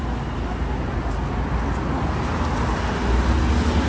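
Road traffic on a busy city street: a steady rumble of passing cars and a bus, growing louder over about the last second.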